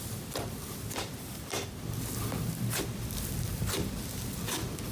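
Fluffy slime being kneaded and stretched by hand, giving faint sticky clicks and pops about once a second as it is pressed and pulled apart.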